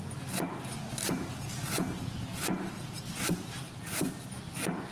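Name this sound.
cleaver chopping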